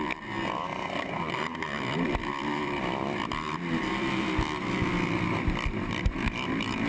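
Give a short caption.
Kawasaki KFX450R racing quad's single-cylinder four-stroke engine running hard, its pitch rising and falling continuously as the throttle works. It is heard from a helmet-mounted camera, with wind rush and frequent knocks.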